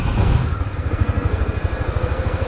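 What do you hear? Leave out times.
Motorcycle engine running steadily while riding, with wind rushing over the microphone.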